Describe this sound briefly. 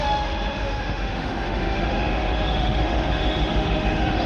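Class 57 diesel locomotive's two-stroke EMD V12 engine powering up.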